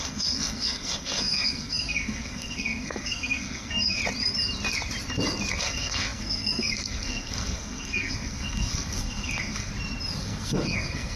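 Repeated short, high-pitched animal calls, each falling in pitch, coming every half second or so for most of the stretch, with a few sharp knocks, the loudest about ten and a half seconds in.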